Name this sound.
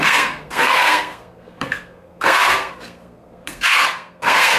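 putty knife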